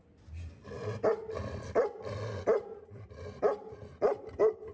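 A chained dog barking: a run of about eight barks starting about half a second in, coming quicker toward the end.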